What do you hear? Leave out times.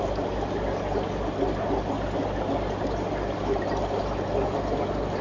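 Steady aquarium water sound, trickling and bubbling, over a low steady hum.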